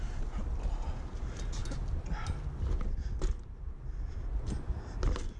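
A BMX bike rolling slowly on a concrete sidewalk: a steady rumble from the tyres on the concrete, with wind on the microphone. A few sharp clicks and knocks come from the bike as it goes.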